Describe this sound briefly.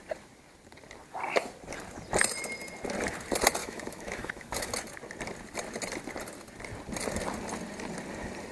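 Mountain bike riding down a bumpy dirt trail: tyres crunching over loose dirt while the bike rattles and knocks over the bumps, with many irregular sharp clicks.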